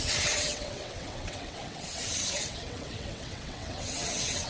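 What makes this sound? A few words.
hiss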